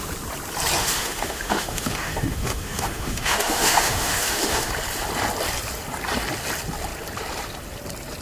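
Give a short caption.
Water splashing and sloshing around a sit-on-top kayak on the sea.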